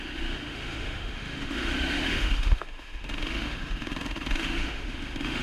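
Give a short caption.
2007 Yamaha YZ450F dirt bike's four-stroke single-cylinder engine running as it is ridden, its revs rising and falling continually.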